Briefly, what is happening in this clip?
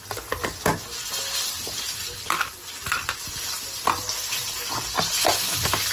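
Small plastic food tubs clacking down on a stone countertop and a snap-on lid being pressed shut: about a dozen sharp, irregular clicks over a steady background hiss.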